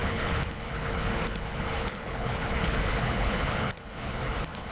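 Computer mouse clicking about five times, each a short sharp double tick, over a steady background hum of room noise.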